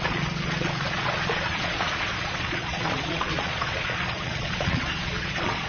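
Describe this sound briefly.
Water running and trickling steadily across a wet tiled floor where live fish are laid out.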